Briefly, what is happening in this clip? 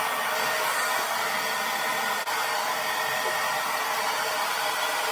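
Handheld hair dryer with a concentrator nozzle running steadily while drying hair.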